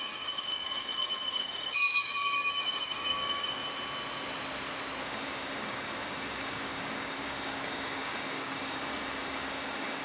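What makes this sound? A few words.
altar bell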